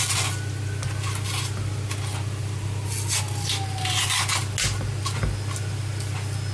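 Metal spoon scraping aloe vera gel off the inside of a peeled leaf: a run of short, uneven scrapes, with one sharper knock about four seconds in.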